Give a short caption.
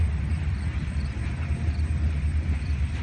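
A freight train passing close.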